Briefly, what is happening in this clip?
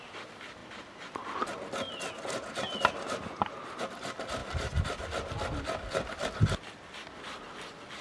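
Hand food preparation with knives and kitchen utensils: a run of quick scraping and rubbing strokes, with a few sharper knocks, as eggplants are peeled and cut.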